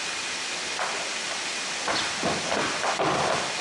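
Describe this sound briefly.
Polar bear knocking and pushing a blue plastic drum about on concrete.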